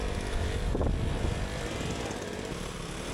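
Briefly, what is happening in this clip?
Motorcycle engine revving.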